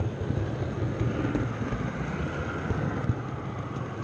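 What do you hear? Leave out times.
A model train rolling along the track, heard from a camera car in the train: a steady rattling rumble of wheels on rails with dense clicking, and a wavering higher squeal in places.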